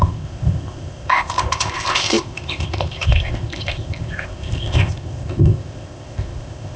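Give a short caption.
Water poured from a plastic bottle into clear plastic cups, faint.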